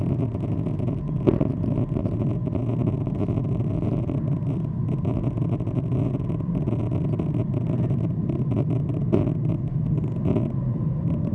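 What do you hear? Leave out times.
Inside a moving ED4M electric multiple unit: a steady low rumble of wheels on rails with a faint steady hum.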